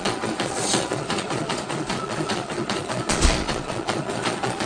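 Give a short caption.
CNY E900 computerized embroidery machine stitching a design, a steady fast run of needle strokes.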